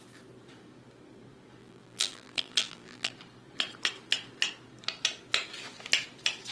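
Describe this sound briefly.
Paper pages of a ring-bound sticker book being flipped.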